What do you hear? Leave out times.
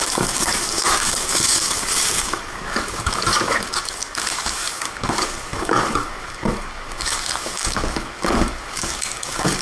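Plastic shrink wrap being torn and crumpled off sealed trading card boxes: irregular crackling and crinkling bursts, with a few sharper snaps.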